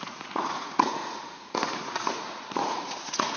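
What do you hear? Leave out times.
Tennis balls struck by rackets and bouncing on an indoor hard court.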